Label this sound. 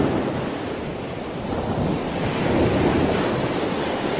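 waves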